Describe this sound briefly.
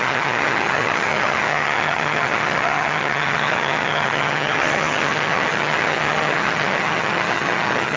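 Large arena crowd applauding, a dense, even clatter of clapping that starts suddenly and holds steady throughout.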